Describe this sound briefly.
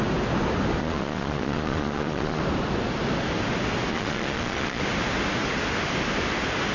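Steady rushing roar of white-water rapids in a mountain river.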